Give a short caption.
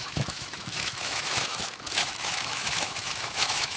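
Plastic bag crinkling and rustling continuously, with many small crackles, as a bag-covered hand squeezes and mixes chili marinade into chopped pig head meat in a metal bowl.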